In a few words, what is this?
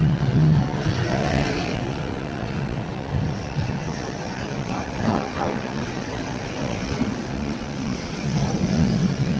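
train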